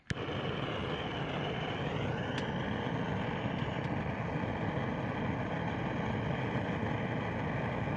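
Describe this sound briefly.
Split firewood clacking as pieces are laid in a stainless steel fire stand.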